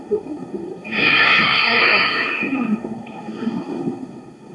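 A woman's single audible breath, lasting about two seconds from about a second in, taken while she holds a plank. The rest is near silence.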